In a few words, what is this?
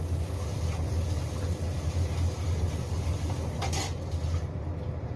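frying pan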